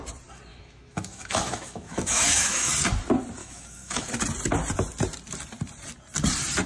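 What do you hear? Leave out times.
Cardboard box flaps and packing tape being pulled and handled, with a plastic bag crinkling around the appliance inside.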